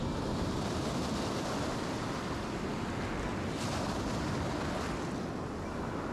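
Ocean surf washing ashore, with wind on the microphone; a wave breaks louder about four seconds in.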